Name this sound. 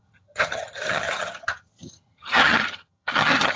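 screws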